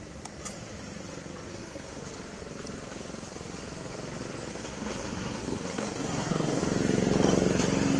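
A motor vehicle's engine passing by: its note grows louder over several seconds, is loudest about three-quarters of the way through, then begins to fade. A couple of faint clicks come near the start.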